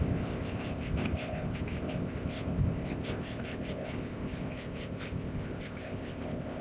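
Emery board nail file rubbed back and forth across a fingernail: faint scratching strokes, a few a second, that stop about five and a half seconds in.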